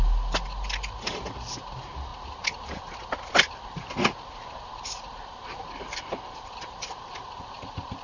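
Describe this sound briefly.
Posca paint pens handled and used on paper.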